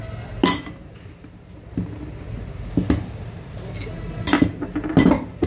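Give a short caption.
Metal clinks and knocks of an alternator's aluminium housing, rotor and fan being handled and taken apart on a wooden bench.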